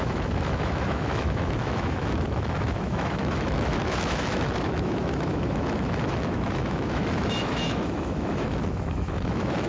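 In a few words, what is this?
wind noise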